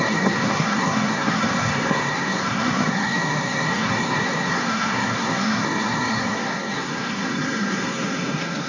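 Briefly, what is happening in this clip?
A small motor's steady hum and buzz.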